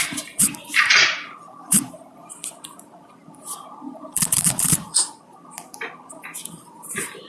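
A shotgun being handled and readied: a series of sharp metallic clicks and clacks, with a quick cluster of clicks about four and a half seconds in.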